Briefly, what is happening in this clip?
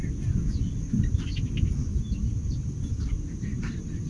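A low rumble of wind on the microphone, with a steady faint high tone throughout.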